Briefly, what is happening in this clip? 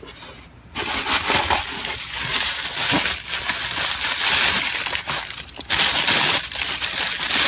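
Plastic bags and bubble wrap crinkling and rustling in irregular spells with short pauses between, as wrapped parts are handled and unwrapped.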